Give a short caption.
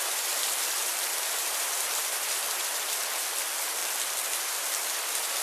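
Heavy rain falling steadily: an even, dense hiss of drops.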